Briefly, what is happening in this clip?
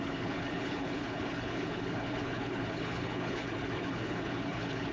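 An air fryer's fan running with a steady hum.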